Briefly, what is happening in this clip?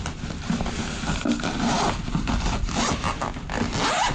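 Zipper of an insulated delivery bag being pulled open, with handling and plastic grocery bags rustling as items are lifted out and set down.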